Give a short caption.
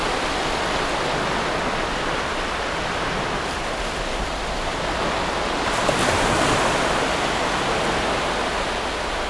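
Continuous rushing water noise like ocean surf, swelling and easing slowly without a break.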